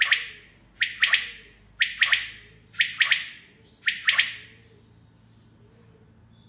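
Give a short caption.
Female common quail calling: a few faint soft chirps.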